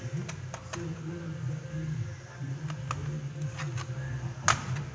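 Scattered light clicks and taps as hands handle the plastic underside and open component bay of a laptop, the sharpest about four and a half seconds in, over a low steady background hum.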